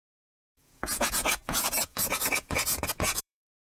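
Chalk writing on a chalkboard: a run of about a dozen short strokes, starting about a second in and stopping shortly before the end.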